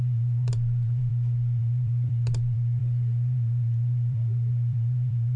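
A steady low-pitched electrical hum, with two short clicks, one under a second in and one about two and a half seconds in.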